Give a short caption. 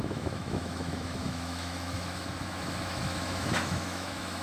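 Tata Hitachi EX110 long-reach excavator's diesel engine running steadily under work.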